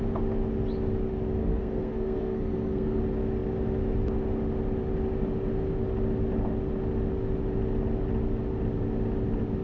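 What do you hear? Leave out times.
Steady mechanical hum of a motor running at an unchanging speed, a few even tones over a low rush of noise.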